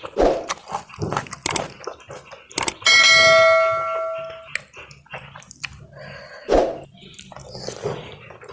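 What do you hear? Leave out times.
Eating sounds of instant noodles: slurping, chewing and wet mouth clicks.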